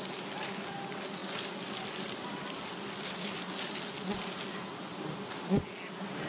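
A dense, steady buzz of a swarm of wild honeybees around a giant hive that is being cut for its honeycomb. A short louder burst comes about five and a half seconds in.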